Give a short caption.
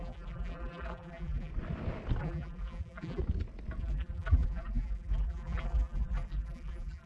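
A vehicle driving slowly on a rough road: a steady low rumble with frequent knocks and rattles.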